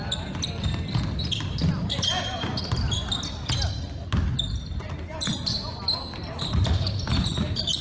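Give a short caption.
Basketball game in a gym: the ball bouncing on the hardwood floor in repeated sharp knocks, with short high squeaks of sneakers on the court, under players' and spectators' shouts in the echoing hall.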